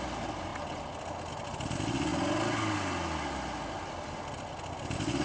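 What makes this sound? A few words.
car engine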